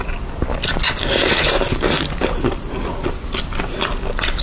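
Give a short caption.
Close-miked mouth sounds of someone eating spicy red-sauced shrimp: biting, chewing and crunching, with many sharp clicks and several louder, wetter stretches of eating noise.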